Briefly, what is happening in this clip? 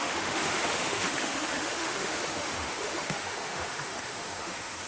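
Shallow rocky mountain stream running over stones.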